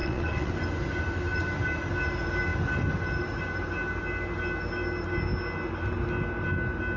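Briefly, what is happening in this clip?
Metra bilevel commuter train standing at the platform.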